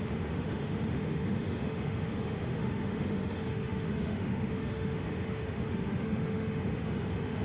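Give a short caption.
Mercedes-Benz O 405 city bus heard from the passenger cabin, its straight-six diesel running steadily with a thin steady whine.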